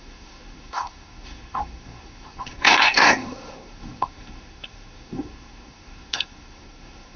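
Small fishing tackle being handled on a wooden desk while a silicone tube is fitted onto a float: scattered light clicks and taps, with a louder clatter of several sharp clicks about two and a half seconds in.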